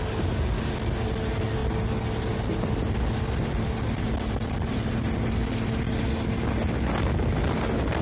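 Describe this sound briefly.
A bus running at road speed, heard from its window.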